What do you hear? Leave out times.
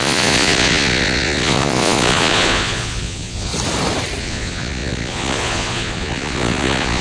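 Gentle ocean waves lapping onto the beach.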